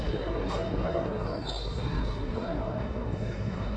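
A racquetball bounced on the hardwood floor of a racquetball court as the server gets ready to serve, with one sharp knock under a second in.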